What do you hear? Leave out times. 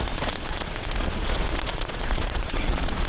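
Steady hiss of rain falling on and around the microphone, with a low rumble of wind on the microphone at times and faint distant shouts now and then.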